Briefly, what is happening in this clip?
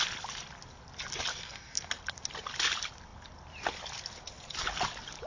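Footsteps in rubber Hunter wellington boots squelching and splashing through ankle-deep mud and puddles, a wet slosh with each step at a steady walking pace.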